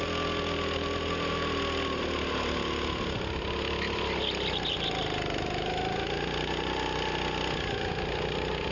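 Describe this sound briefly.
Go-kart engine running under load, heard from on board. Its pitch rises and falls repeatedly as the throttle opens and closes through the corners.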